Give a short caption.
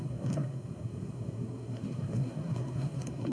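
Volkswagen Jetta driving slowly through deep snow: a steady low hum of engine and road noise.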